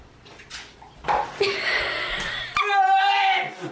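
A person slurping ramen noodles: a long sucking hiss of about a second, then a drawn-out vocal cry.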